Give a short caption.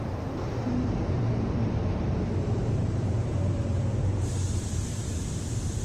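Tokyo Metro 15000-series electric train running alongside the platform with a steady rumble of wheels on rail.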